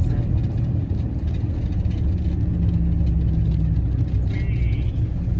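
Steady low rumble of engine and road noise heard from inside a moving vehicle, with a constant low hum as it drives along at an even speed.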